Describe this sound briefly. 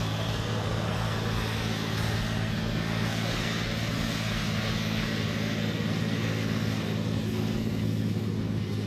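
Israeli Merkava main battle tank driving across dirt: a steady, low engine drone over the broad rushing noise of its tracks and running gear.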